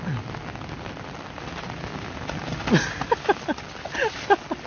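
Steady rain falling on a flooded dirt street. From about three seconds in, a run of sharp splashes as bare feet kick and stamp through the puddles.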